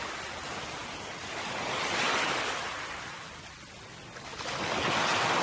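Ocean surf: waves washing in and drawing back, three slow swells of hiss a little under three seconds apart.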